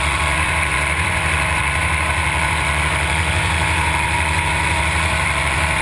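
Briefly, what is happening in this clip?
Paramotor's Simonini two-stroke engine and propeller running steadily in flight, a constant loud drone.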